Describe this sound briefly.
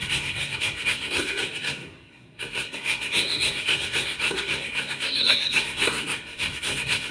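Carrot being grated on a small metal hand grater.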